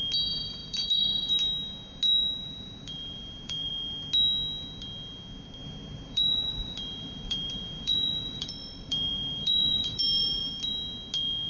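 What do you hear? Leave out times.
Wind chimes ringing in irregular, high-pitched strikes.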